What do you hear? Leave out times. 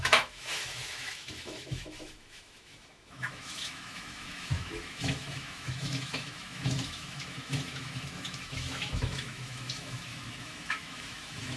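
Water running from a kitchen tap, with dishes and utensils clinking and scattered knocks on the counter.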